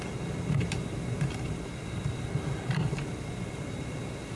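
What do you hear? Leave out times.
A handful of faint, scattered clicks and light taps from a fine Phillips screwdriver and tiny screws at the metal back plate of a Sony a5100's display panel, as the screws are being taken out.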